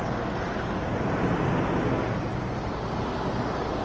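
Semi truck under way: a steady low engine drone under a wash of road and wind noise.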